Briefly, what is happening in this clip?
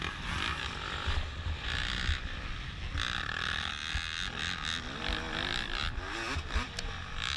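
Motocross bike engine revving hard and dropping off again and again, its pitch sweeping up and down through the gears under race throttle. A steady rush of wind on the helmet-mounted camera runs under it.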